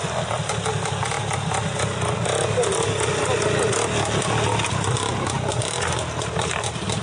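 Trials motorcycle engine running as the bike climbs a rocky slope, with voices in the background.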